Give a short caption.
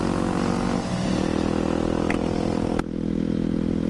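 Honda XR 250 Tornado's single-cylinder four-stroke engine running under way on a dirt road, heard close from the rider's seat.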